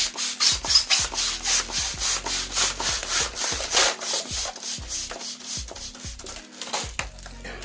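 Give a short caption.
Latex balloons being handled and rubbed by hand.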